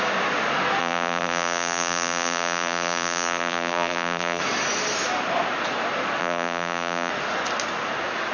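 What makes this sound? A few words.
fish knife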